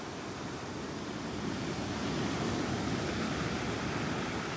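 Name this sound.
ocean waves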